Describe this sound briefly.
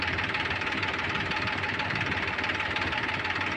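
Swaraj 735 FE tractor's three-cylinder diesel engine running steadily.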